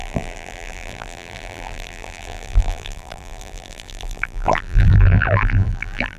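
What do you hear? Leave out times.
Seawater splashing and sloshing over a waterproof action camera at the surface.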